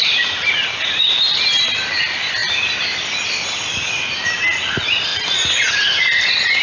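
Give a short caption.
Chorus of several wild birds calling at once: overlapping chirps, quick trills and whistled sweeps, continuous, over a steady outdoor background hiss.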